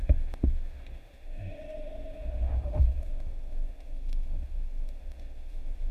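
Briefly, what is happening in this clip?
Underwater sound through a camera housing during a dive: a low rumble of water moving past, with scattered sharp clicks and knocks.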